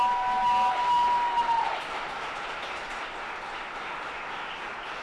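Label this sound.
audience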